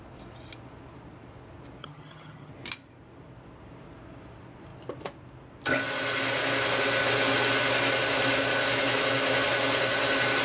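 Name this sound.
metal lathe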